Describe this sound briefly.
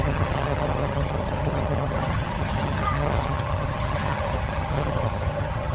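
Engine of a moored river cruise boat running with a steady low rumble and hum.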